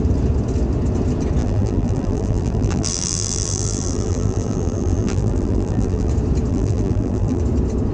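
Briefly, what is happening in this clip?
Hitachi HBU-20 diesel-electric locomotive running steadily, heard in the cab as the train rolls slowly into a station.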